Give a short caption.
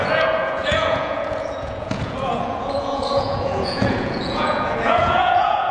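A basketball bouncing on a hardwood gym floor during play, with the voices of players and spectators echoing in the large gym.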